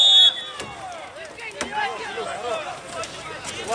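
A short, shrill whistle blast at the very start, then distant shouting from players and coaches across the pitch.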